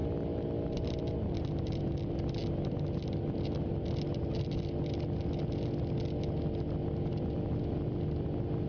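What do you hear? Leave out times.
BMW M5 F90's twin-turbo V8 at full throttle near top speed, heard from inside the cabin over heavy road and wind noise.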